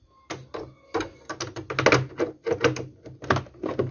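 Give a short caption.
Irregular clacks and knocks from hands handling a CNY portable embroidery machine's plastic body and parts on a wooden bench, coming in short clusters with brief pauses between them.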